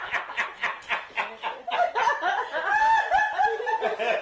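Laughter right after the punchline of a joke: quick rapid ha-ha pulses at first, then longer voiced laughs about one and a half seconds in.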